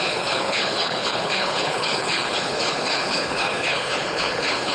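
Large-scale model of a German class 44 steam locomotive running with steam rising from its chimney, its exhaust chuffing in an even rhythm of about three puffs a second over a steady hiss.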